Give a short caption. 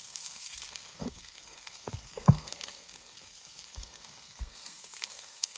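Steady hiss of rain on tent fabric.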